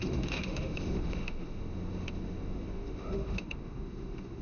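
Steady low road and engine rumble inside a moving car's cabin, with light metallic rattling clicks that come thick in the first second and a half and then only now and then.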